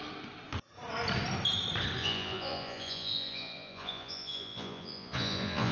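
Basketball game on a gym hardwood floor: a ball bouncing and many short, high squeaks of sneakers on the floor. The sound drops out briefly just under a second in.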